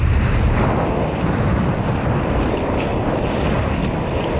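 Wind buffeting the onboard microphone over water rushing along the hulls of a Tornado racing catamaran under sail, slightly louder in the first second.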